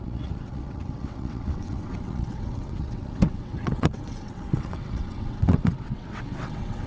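Boat's outboard motor running steadily at trolling speed, with a few sharp knocks in the second half.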